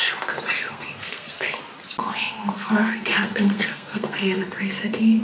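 A woman whispering, then speaking softly in a low, flat voice about halfway through.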